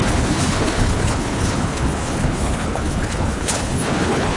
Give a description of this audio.
Le vent fort fait grincer la haie d'arbuste, des rafales sur l'herbe du jardin. The strong wind creaks the shrub hedge, bursts on the grass of the garden. April 2019. /Zoom h5 internal xy mic